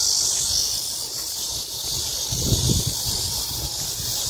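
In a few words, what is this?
insects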